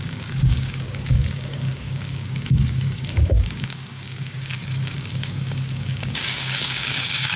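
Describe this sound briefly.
Breaded chicken schnitzel sizzling as it shallow-fries in hot olive oil in a pan.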